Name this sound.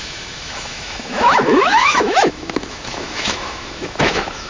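zipper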